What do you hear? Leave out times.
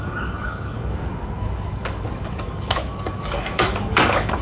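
Motorcycle side body panel being worked loose and lifted out from the top.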